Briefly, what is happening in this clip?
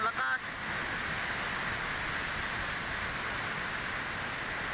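Typhoon wind and heavy rain: a loud, steady rush of wind-driven rain that holds constant throughout.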